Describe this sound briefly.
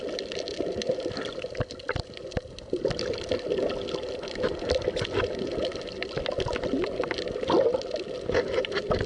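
Muffled underwater water noise, a steady rushing and sloshing with scattered crackles and clicks.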